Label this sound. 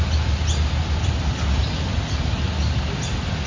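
bird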